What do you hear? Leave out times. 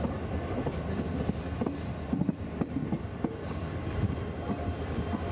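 Passenger train coach rolling over the track, heard from its doorway: a steady rumble and clatter of wheels on rails. Short, high-pitched metal squeals come in several times.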